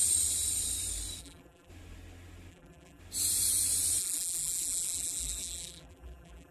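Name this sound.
shushing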